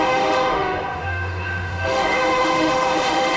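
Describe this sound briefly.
A locomotive air horn sounds three blasts.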